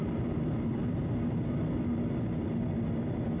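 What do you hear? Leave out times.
Steady in-flight cabin noise of a Boeing 737-800, heard from a window seat beside the wing: its CFM56-7B turbofan engines and the airflow past the fuselage make an even drone with a low hum that does not change.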